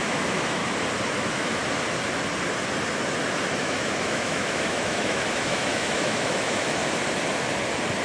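Ocean waves breaking and washing up the shore, a steady rushing noise.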